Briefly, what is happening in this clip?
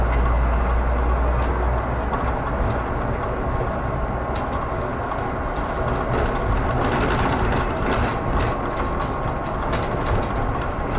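Solaris Urbino 18 articulated city bus running.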